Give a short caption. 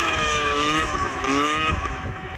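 Polaris 488 two-stroke twin engine of a custom racing lawn mower revving hard, its pitch rising and falling with the throttle as it is driven.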